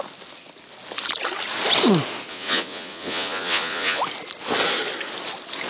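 Light splashing and sloshing of shallow water as a large crucian carp is let go by hand at the water's edge, with a few short, sharp splashes about one and a half to three seconds in.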